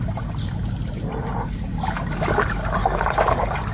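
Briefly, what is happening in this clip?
Shallow stream water splashing and sloshing as hands grope through it, over a steady low rumble.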